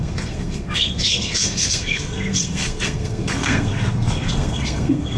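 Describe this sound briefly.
Pet doves fluttering their wings in their cage in several short bursts as feed is put in.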